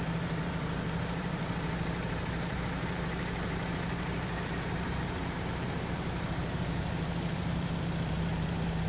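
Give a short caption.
MAN truck's diesel engine idling steadily.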